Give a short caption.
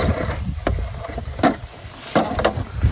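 Electric RC rock crawler working over concrete rubble and bricks: the motor and drivetrain whine in short, irregular bursts, and the tires scrape and the chassis knocks against the rock.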